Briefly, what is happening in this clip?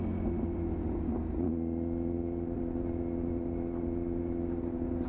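Kawasaki Z900 inline-four engine running through an aftermarket exhaust while riding.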